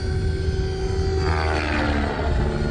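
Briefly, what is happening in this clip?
KDS 600 radio-controlled helicopter flying aerobatics overhead.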